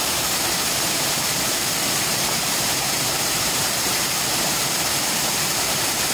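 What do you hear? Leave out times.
Small waterfall heard close up.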